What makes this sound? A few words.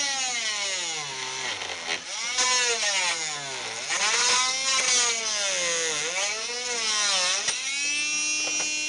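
motor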